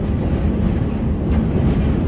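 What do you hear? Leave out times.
Seoul Subway Line 4 train running at speed, heard from inside the carriage: a steady rumble of wheels on rails.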